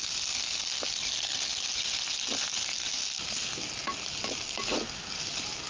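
Sliced onions sizzling in hot coconut oil in a clay pot as a wooden spatula stirs them, a steady hiss with a few sharp clicks about three and a half and four and a half seconds in. The sizzle eases slightly near the end.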